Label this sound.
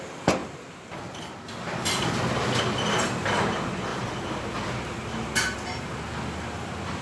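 metal tubing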